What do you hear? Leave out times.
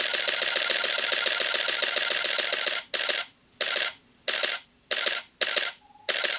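Canon 7D DSLR shutter and mirror firing in high-speed continuous drive.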